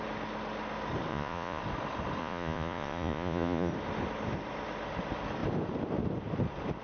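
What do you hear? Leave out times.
Volvo crane truck's diesel engine running steadily, swelling louder at times.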